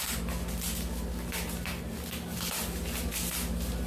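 Plastic bubble wrap being handled and peeled off a small packaged item: irregular crinkling and crackling rustles, with the loudest burst near the end, over a steady low hum.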